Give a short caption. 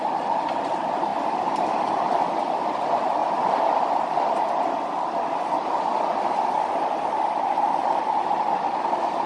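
Singapore MRT train running, heard from inside the passenger car.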